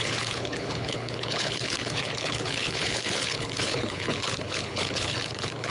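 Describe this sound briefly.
Plastic bags and wrappers crinkling and crackling as dumpster trash is rummaged through with gloved hands and a grabber tool, a constant stream of small clicks and rustles. A steady low hum runs underneath.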